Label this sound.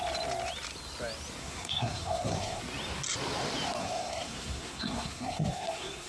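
lion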